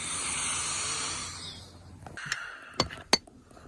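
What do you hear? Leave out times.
A metal spoon clinking against a glass coffee jar and an aluminium moka pot as ground coffee is scooped into the filter basket.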